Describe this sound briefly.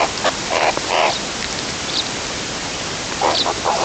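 A group of meerkats grooming each other and huddling together close to the microphone.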